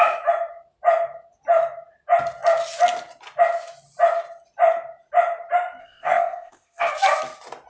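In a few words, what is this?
dog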